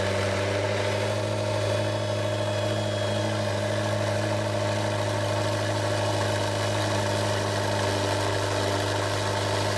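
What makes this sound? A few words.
car engine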